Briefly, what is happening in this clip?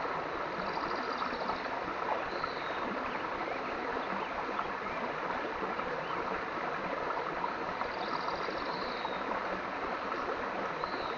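Small mountain stream running steadily over rocks.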